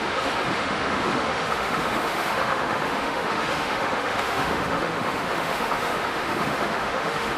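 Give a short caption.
Steady drone of a passenger river launch's engines under way.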